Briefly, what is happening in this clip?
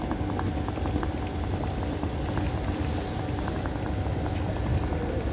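A train approaching in the distance into the station makes a steady low rumble with a faint hum. Irregular light crackling clicks run through it.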